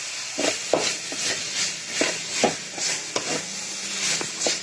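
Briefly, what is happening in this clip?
Chicken pieces and sliced onions sizzling steadily in a metal kadai.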